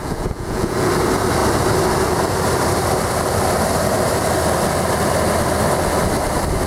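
2006 Nissan Titan's 5.6-litre V8 idling steadily, heard close up with the hood open.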